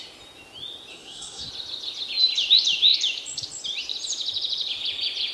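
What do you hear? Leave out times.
A flock of barn swallows, many of them recently fledged young, twittering without pause: a dense high chatter of fast rattling trills and short chirps, with several birds calling over one another.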